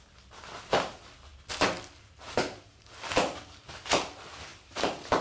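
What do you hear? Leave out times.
Bare feet stepping on and crushing a pile of foil-wrapped fortune cookies: irregular crunching and crinkling of cookies and wrappers underfoot.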